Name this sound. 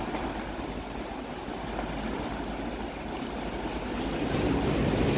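ocean waves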